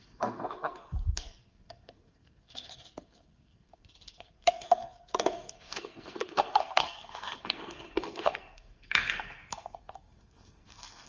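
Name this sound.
foam beads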